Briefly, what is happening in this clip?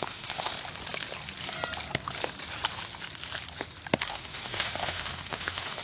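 Hands squeezing and kneading wet, gritty grey paste in a glass bowl: continuous wet squelching with a dense crackle of grit.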